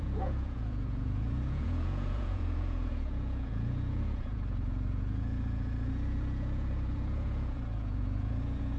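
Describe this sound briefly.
Motorcycle engine running at low speed on a rough dirt track.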